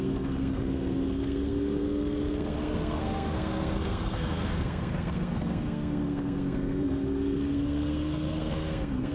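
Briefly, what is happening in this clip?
Sport motorcycle engine running under load while riding. Its pitch rises and falls with the throttle.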